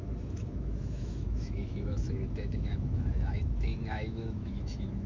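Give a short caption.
Steady low road rumble inside a moving car's cabin, with men talking over it.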